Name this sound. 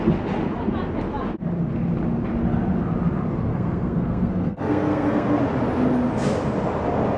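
subway train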